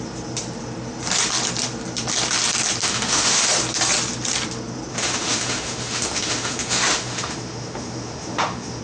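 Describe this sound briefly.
Plastic Oreo cookie wrapper crinkling and rustling in bursts as it is opened and cookies are pulled out.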